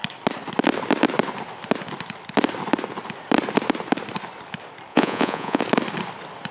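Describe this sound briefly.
Fireworks display.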